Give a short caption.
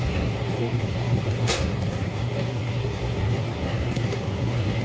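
Vegetables frying in a pan on a gas stove: a steady sizzle over a constant low hum, with a few faint clicks.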